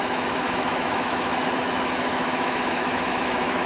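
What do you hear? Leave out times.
Yanmar YH700 combine harvester running steadily as its unloading auger discharges threshed paddy through the spout.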